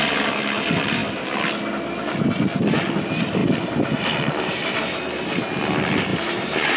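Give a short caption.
KDS Agile 7.2 RC helicopter flying aerobatics: a steady whine from its motor and rotors, shifting in pitch, with repeated swells of louder rotor noise as it manoeuvres.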